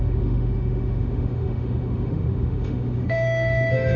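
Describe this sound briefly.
SMRT C751B metro car's interior.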